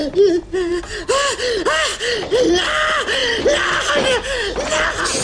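A man gasping and crying out in panic, a string of short wailing cries about two a second, over a low hum.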